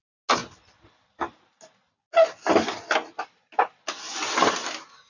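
Plastic rear cabinet of a Videocon ultra-slim CRT television being fitted back on by hand: a series of sharp knocks and clicks, with a scraping slide of about a second about four seconds in.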